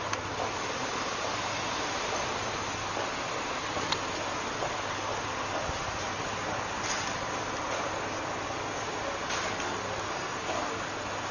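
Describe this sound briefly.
Steady road traffic noise with a low, even hum underneath.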